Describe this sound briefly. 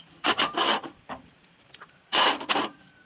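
Short pieces of flat steel bar clanking and scraping against a steel welding table as they are picked up and set down, in several separate bursts with quiet gaps between.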